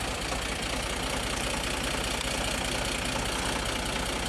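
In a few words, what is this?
tractor engine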